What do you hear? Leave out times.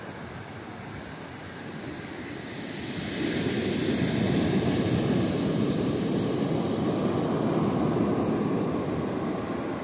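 Small waves breaking and washing up a sandy beach.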